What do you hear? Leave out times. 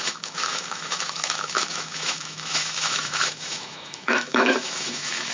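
Clear plastic shrink-wrap crinkling and tearing as it is slit with a pocket knife and pulled off small plastic measuring cups, with a few sharp clicks and knocks in between.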